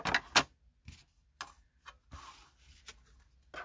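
Handling noises at a hand-cranked die-cutting machine: clicks and knocks of its plastic plates and platform being positioned. A quick run of sharp clicks comes at the start, then scattered single clicks and a brief scrape.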